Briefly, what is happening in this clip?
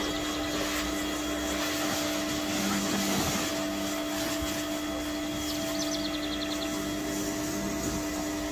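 Electric pressure washer running steadily with a constant motor tone, with the hiss of its water jet spraying over a car's bodywork as it is rinsed.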